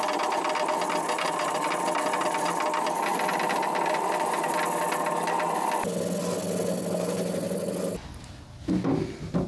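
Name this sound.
whetstone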